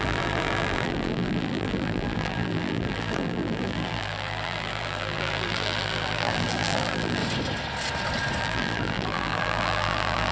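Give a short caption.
The air-cooled three-cylinder Deutz diesel of an Atlas 1300 excavator is running under load, with repeated metal crunching and clanking as it tears and folds a scrap car body.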